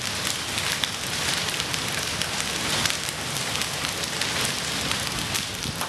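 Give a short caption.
Hail pelting wet pavement and puddles: a dense steady hiss studded with many sharp little ticks of hailstones striking.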